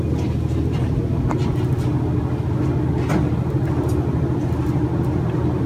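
Elevator doors sliding closed: a low steady hum with a few faint clicks as the door panels travel.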